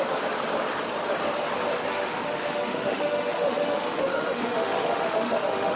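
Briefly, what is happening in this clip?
O-gauge model trains running on three-rail track, including an MTH RailKing 2-8-0 steam locomotive.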